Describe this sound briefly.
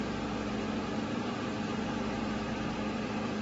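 A steady low hum made of several even tones.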